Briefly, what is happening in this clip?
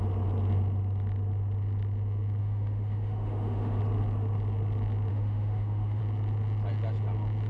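Honda Civic Type R EP3's K20A four-cylinder engine droning steadily at motorway speed, heard inside the cabin over tyre and road noise.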